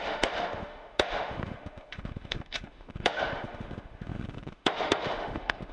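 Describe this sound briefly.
Semi-automatic pistol shots, mostly in quick pairs.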